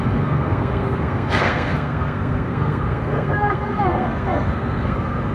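Outdoor street ambience: a steady low rumble of traffic, with a brief hiss about one and a half seconds in and a few faint, quickly falling chirps near the middle.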